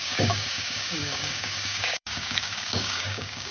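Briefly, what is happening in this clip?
Green peas, carrots and curry leaves frying in oil in a kadai, sizzling steadily, while a spatula stirs and knocks against the pan.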